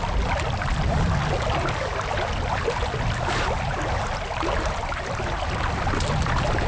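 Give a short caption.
Shallow creek water running steadily over a riffle around wading legs.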